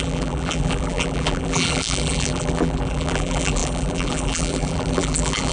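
Eating sounds: scattered small clicks and smacks of chewing and of chopsticks against bowls, with a short low vocal grunt about one and a half seconds in.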